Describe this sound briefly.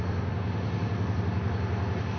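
EMD SD40-2 diesel-electric locomotives, turbocharged 16-cylinder EMD 645 engines, running as the consist moves slowly through the yard.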